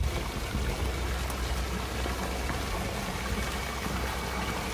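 Water from a stone lion fountain splashing steadily into its round basin.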